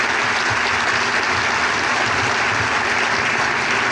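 Audience applauding steadily, an even dense clapping with no break.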